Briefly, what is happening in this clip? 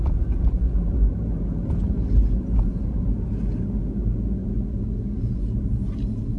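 A car driving along a road: a steady deep rumble of engine and tyres.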